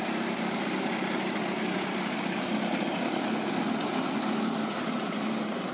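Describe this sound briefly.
Small 100 cc engine and propeller of a homemade airboat running steadily.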